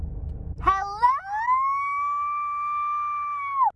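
A woman's voice holding one long, high-pitched note. It breaks in with a few short rising yelps about a second in, slides up, holds steady for nearly three seconds, then drops and stops abruptly. Before it there is a low rumble of car-cabin noise.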